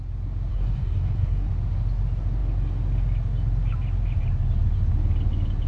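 Steady low rumble of a motor engine running, with faint short high bird chirps from about halfway through.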